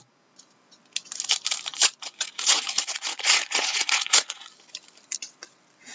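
A trading card pack's wrapper being torn open and crinkled. A dense crackling run goes from about half a second in to about four seconds in, with a sharp click just before it and a few scattered clicks after.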